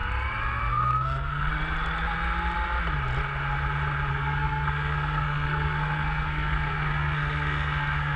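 Motorcycle engine running under way, rising in pitch as it accelerates, with a brief dip about two and a half seconds in like a gear change, then holding a steady pitch.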